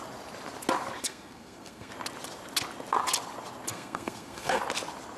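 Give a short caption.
Tennis rally on a hard court.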